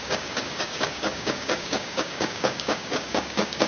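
Felting-needle pen tool stabbing rapidly into wool batt: faint, fast, even soft pokes, about five a second, tacking loose wool down over a bald spot.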